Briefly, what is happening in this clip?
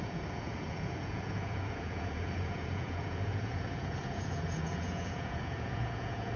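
A steady, loud rumble of a passing vehicle or vehicles, with a low engine-like hum that shifts slowly in pitch.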